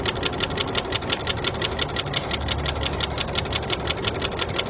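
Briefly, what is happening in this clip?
Large solar-heated Stirling engine running, its piston and linkage giving a rapid, even train of clicks.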